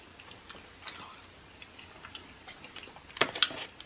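Scissors cutting into a king crab leg's shell: a quick run of sharp cracking clicks about three and a half seconds in, after a few faint ticks of handling.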